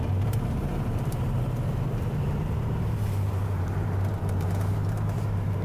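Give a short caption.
Car engine heard from inside the cabin, a steady low drone whose pitch steps up and down a few times as the car speeds up and slows.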